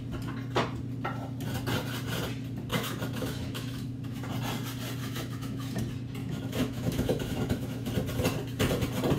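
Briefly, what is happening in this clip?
A spatula scraping thick cookie dough off a stand mixer's paddle attachment, in irregular scrapes and light knocks against the paddle and the metal mixing bowl, over a steady low hum.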